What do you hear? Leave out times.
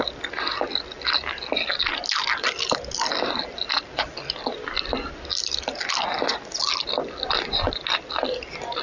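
A person chewing mouthfuls of instant pancit canton noodles: many short, irregular mouth smacks and clicks, a few louder than the rest.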